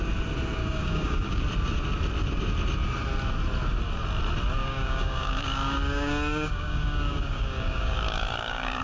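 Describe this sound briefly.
KTM 125 dirt bike's two-stroke engine revving hard up through the gears, its pitch climbing and dropping back at each upshift in quick succession, with steadier running between the runs of shifts. Heavy wind rumble on the microphone throughout.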